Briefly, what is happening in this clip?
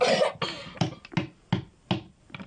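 Plastic wrestling action figures knocking and tapping against a toy stage in a run of short, irregular knocks, with a few brief cough-like mouth noises.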